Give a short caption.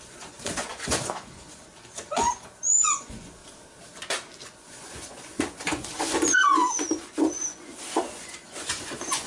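A litter of eight-week-old puppies playing.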